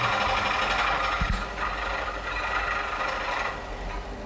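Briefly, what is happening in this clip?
Feidwood scroll saw running, its reciprocating blade cutting the curved outline of a padauk guitar headstock faced with an ebony veneer.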